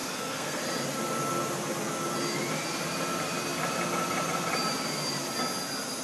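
Mori Seiki SL-65 CNC lathe running, a steady mechanical hum with a motor whine that rises in pitch over the first couple of seconds, holds, then falls away near the end.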